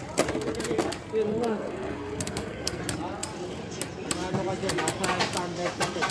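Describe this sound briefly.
Two Beyblade Burst tops spinning in a clear plastic stadium, striking each other and the stadium wall with many sharp clicks over a continuous scraping whir.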